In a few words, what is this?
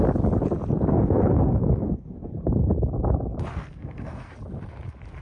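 footsteps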